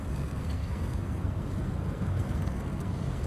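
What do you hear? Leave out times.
Steady low background rumble of distant road traffic, with a few faint clicks over it.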